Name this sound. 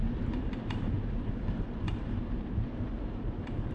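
wind noise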